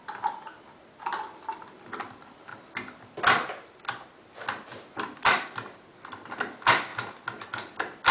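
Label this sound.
lock picking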